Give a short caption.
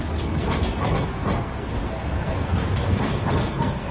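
A Bobó diesel locomotive running with a steady low rumble as it moves past.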